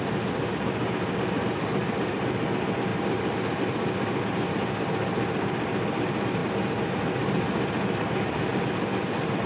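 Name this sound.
diesel locomotive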